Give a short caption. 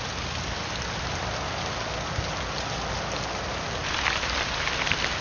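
Steady rain falling, heard as an even hiss.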